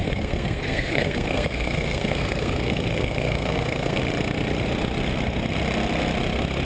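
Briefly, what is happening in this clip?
Racing go-kart engine running hard, heard from the kart itself, its note rising and falling a little with the throttle through the corners, under a heavy rumble of wind on the microphone.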